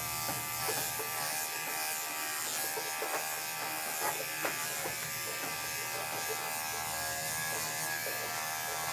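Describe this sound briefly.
Electric dog-grooming clippers fitted with a guard comb, buzzing steadily as they are run through a dog's coat, with occasional small clicks.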